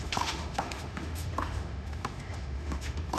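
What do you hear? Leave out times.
Small rubber handball being struck by hand and smacking off the concrete wall in a one-wall handball rally.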